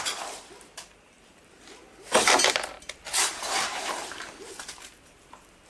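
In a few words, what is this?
hand tools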